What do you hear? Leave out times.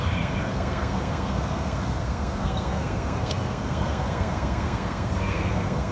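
Small birds chirping now and then.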